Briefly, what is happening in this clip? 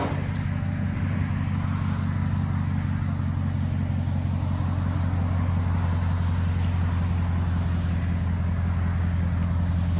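Exhaust of a 2011 Ram 1500's 5.7-litre Hemi V8 through a Flowmaster 40 Series muffler with the factory resonators kept, idling steadily.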